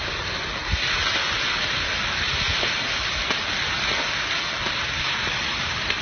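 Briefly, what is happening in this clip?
Food sizzling in hot oil in a cooking pot.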